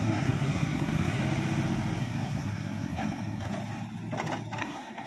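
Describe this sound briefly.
Diesel engine of a CASE 770EX backhoe loader running as it digs earth and loads a trolley. The engine note rises and falls with the work.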